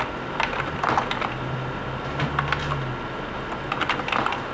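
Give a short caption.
Keystrokes on a computer keyboard: irregular bursts of typing as a command is entered.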